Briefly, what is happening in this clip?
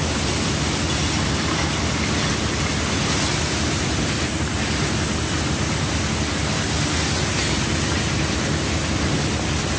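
Steady machinery drone of a fishing trawler, its engine and net-hauling gear running while the trawl net is brought aboard, with a faint steady hum over the din.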